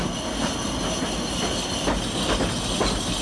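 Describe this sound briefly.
Narrow-gauge heritage railway carriage running along the line: a steady rumble of wheels on track, with clicks over the rail joints and a thin, high wheel squeal over it.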